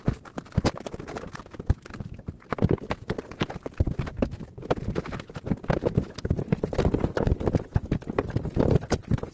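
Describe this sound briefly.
Hands handling wires, plastic fittings and hose inside the open front of a floor-standing air conditioner: irregular small clicks, taps and rustles.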